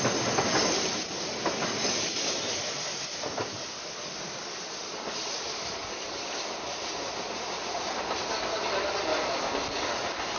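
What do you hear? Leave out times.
Kintetsu limited express electric train pulling out and running past.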